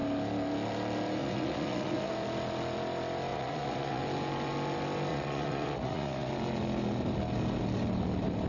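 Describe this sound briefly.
Small-block V8 engine of a supermodified race car at racing speed, heard from the cockpit.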